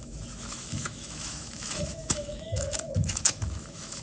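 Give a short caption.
Disposable dog diaper crinkling as hands press and fasten its sticky tabs tight around a small dog's waist, with scattered soft knocks and clicks from the handling.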